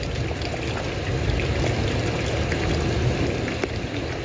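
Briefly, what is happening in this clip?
Steady rain falling on a tile roof.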